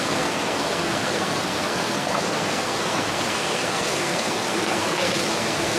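Steady rushing hiss of circulating aquarium water and filtration across a rack of fish tanks. About four and a half seconds in comes a brief splash as a fish net is lifted out of the water.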